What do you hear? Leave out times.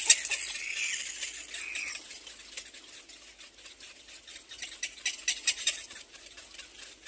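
Cormorant chicks begging for food from a parent at the nest: bouts of fast, high-pitched ticking chitter calls.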